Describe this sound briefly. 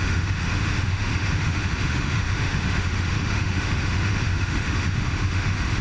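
Kawasaki KLR650's single-cylinder four-stroke engine running at a steady highway cruise, a constant low drone with no change in throttle, under a steady rush of wind and road noise.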